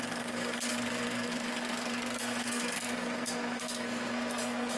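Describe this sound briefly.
Film projector running with a steady motor hum and mechanical clatter.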